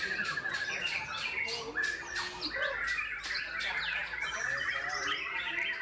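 White-rumped shama (murai batu) singing loudly amid a dense chorus of other contest songbirds: rapid trills and sharp repeated notes overlap without a break.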